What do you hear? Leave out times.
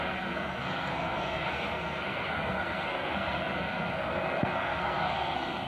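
Airbus A320's IAE V2500 turbofan engines running at low taxi power: a steady rush with faint high steady tones.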